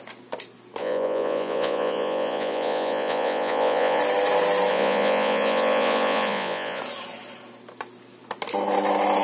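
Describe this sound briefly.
Alesya-300 kitchen mixer's electric motor starts abruptly with a steady whine after a few handling clicks.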